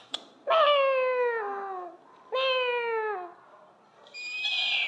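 Small dog whining: two long drawn-out cries that slide down in pitch, then a shorter, higher, thinner cry near the end.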